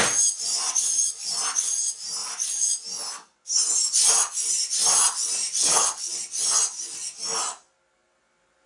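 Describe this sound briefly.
Jimu Meebot 2.0 robot's servo motors buzzing in quick rasping strokes as it walks under app control.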